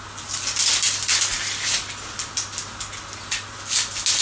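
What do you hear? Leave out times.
Dry onion skin crackling and rustling as a whole onion is peeled by gloved hands with a small knife, in scattered bursts of small crackles with short pauses between them.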